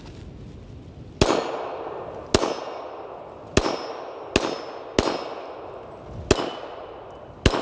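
Eight .380 ACP pistol shots from an IMEZ IJ70-17AH wide-body Makarov, fired at an unhurried pace of roughly one a second. Each has a short echoing tail, and a faint metallic ring follows a couple of them.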